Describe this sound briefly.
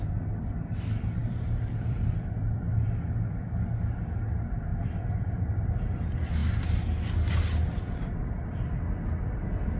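Steady low outdoor rumble, like wind on the microphone and distant traffic.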